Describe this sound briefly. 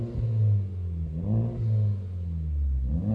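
Honda Civic Type R FK8's 2.0-litre turbocharged four-cylinder breathing through an MXP Comp RS exhaust, free-revved in a string of quick blips.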